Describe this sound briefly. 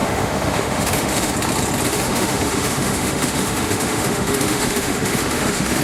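Diesel engine of a Jenbacher JW 15 narrow-gauge field-railway locomotive running steadily at low speed, without a break.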